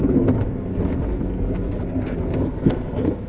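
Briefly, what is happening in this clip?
Jeep Wrangler crawling over a rough, rutted dirt road, heard from inside the cabin: a steady low engine hum with a few knocks and rattles from the body and suspension over bumps.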